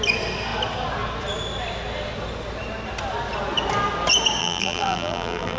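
Badminton shoes squeaking on a wooden indoor court in several short high squeals, the loudest a little past halfway, mixed with sharp clicks of rackets hitting shuttlecocks and the chatter of players.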